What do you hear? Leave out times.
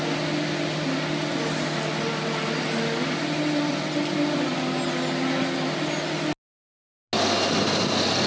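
Steady drone of airport ground equipment running at a freighter's cargo door.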